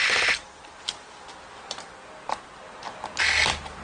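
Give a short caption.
Hands working on a laptop's bottom cover during reassembly.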